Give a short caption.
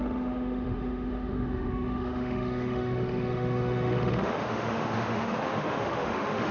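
A vehicle engine running steadily with an even hum.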